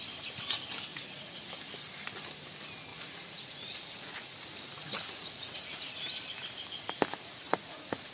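Insects trilling steadily in a high, pulsing chorus, with scattered light clicks and rustles of someone moving through tall grass.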